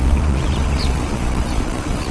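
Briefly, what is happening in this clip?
Outdoor ambience.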